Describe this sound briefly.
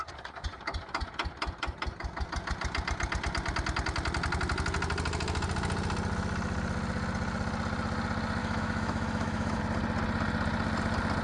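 The single-cylinder diesel engine of a power tiller being hand-crank started.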